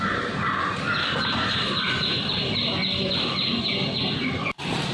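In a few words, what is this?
bird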